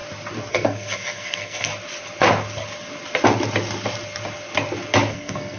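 Wooden spatula knocking and scraping against a nonstick pan as a paratha is flipped and pressed flat: a string of light clicks and knocks, the sharpest about two seconds in.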